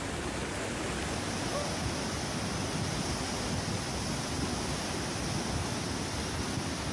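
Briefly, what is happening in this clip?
Brown flash-flood water rushing fast through a swollen creek and streets, a steady rush of water.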